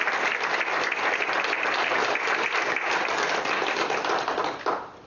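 A small group of people applauding, a dense patter of many hands clapping, which stops about five seconds in.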